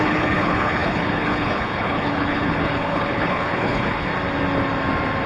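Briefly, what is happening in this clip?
A hydraulic mobile crane's diesel engine running steadily, with a whine whose pitch drifts slowly up and down.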